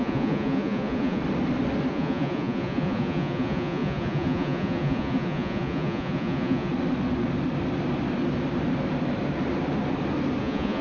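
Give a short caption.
Motor-driven biomass machine running steadily, a loud continuous low hum and rush of motor and fan.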